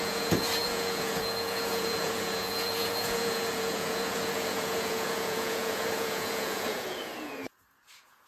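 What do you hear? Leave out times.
Bosch bagless canister vacuum cleaner running with a steady whine.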